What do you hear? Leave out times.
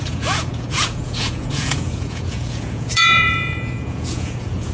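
Nylon webbing strap rustling and rubbing as it is threaded on a scuba tank.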